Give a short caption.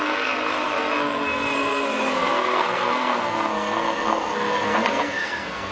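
Pro stock semi truck's turbocharged diesel engine at high, steady revs under full load, pulling a weight-transfer sled.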